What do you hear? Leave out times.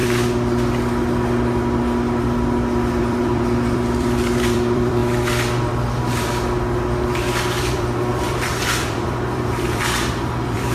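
Steady machine hum made of several fixed tones.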